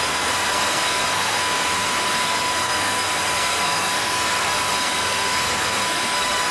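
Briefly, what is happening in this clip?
Steady engine, propeller and slipstream noise heard inside the cabin of a single-engine light aircraft in flight, with a few thin steady high tones on top.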